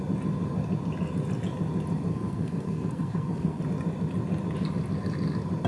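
Cooled soy-sauce brine poured into a glass jar of peeled boiled eggs: faint trickling and small drips, with a light click near the end.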